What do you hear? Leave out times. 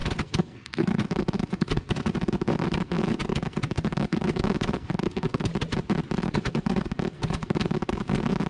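Fireworks closing barrage heard right at the firing racks.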